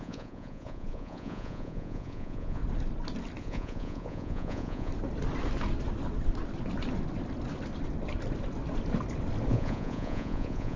Soundscapes > Nature
Resonant sea wash sound in a small cove with a small sea arch. Some of the sounds produced are like soft sighs from some kind of creature. TASCAM DR05X